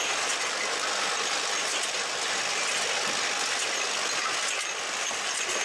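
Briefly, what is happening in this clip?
Automatic oral-liquid filling and ROPP capping machine running, a steady busy clatter of many small clicks with small bottles clinking against each other and the machine's parts. A thin high whine runs under it.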